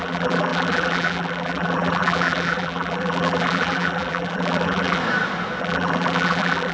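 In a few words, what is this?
paddle ergometer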